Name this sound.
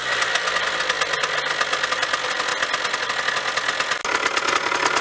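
moped engine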